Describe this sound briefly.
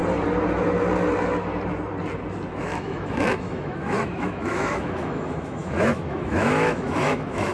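Monster truck engines revving hard, pitch rising and falling.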